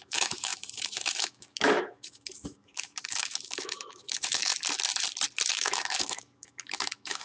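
Foil wrapper of a 2012-13 Panini Limited hockey card pack being snipped with scissors and pulled open by hand, crinkling and tearing in a string of short crackly bursts.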